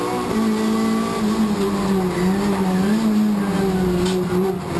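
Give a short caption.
Race car engine heard from inside the stripped, caged cabin, running hard under load.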